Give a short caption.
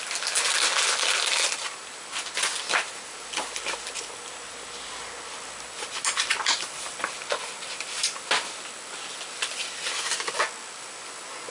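Plastic packaging and paper rustling and crinkling as items are handled, with scattered sharp clicks and taps.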